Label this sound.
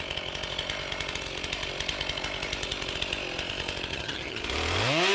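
chainsaw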